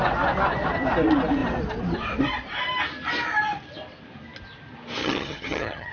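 Rooster crowing, loudest in the first two and a half seconds with falling pitch, then quieter calls. A few short clicks about five seconds in.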